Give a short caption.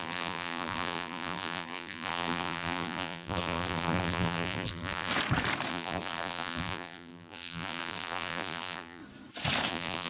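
Plastic courier mailer bag crinkling and rustling as it is handled and opened.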